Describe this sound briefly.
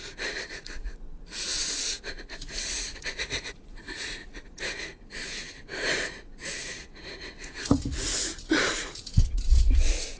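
A young woman crying: heavy, uneven breaths and gasps.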